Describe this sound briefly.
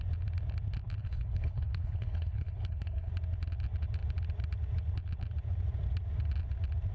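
Polaris 570 ATV's single-cylinder engine running at a steady trail pace, under a heavy low rumble, with frequent sharp clicks and knocks as it rolls over the gravel road.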